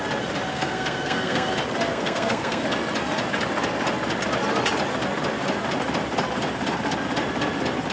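Miniature steam wagon running past, its steam engine beating rapidly with a steady mechanical clatter.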